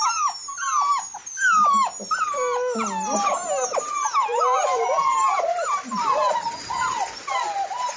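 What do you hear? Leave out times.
A litter of seven-week-old Australian Labradoodle puppies whining and yipping together in many short, overlapping high-pitched cries.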